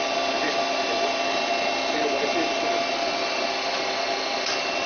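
Steady machine hum with several held tones from the CNC lathe and machine-shop equipment, its spindle stopped. One short click comes about four and a half seconds in.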